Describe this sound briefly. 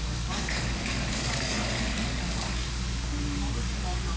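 Steady low hum with a constant hiss, likely room tone.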